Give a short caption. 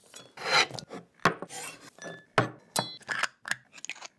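Kitchen knife cutting and chopping food on a wooden cutting board.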